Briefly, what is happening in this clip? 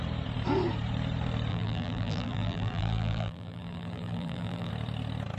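Tractor engine running steadily, with a few brief dips in level.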